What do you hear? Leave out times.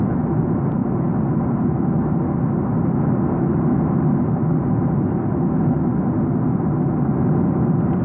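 Steady drone of an airliner cabin in cruise flight: jet engine and airflow noise heard from inside the cabin, even and unbroken, with a faint steady hum in it.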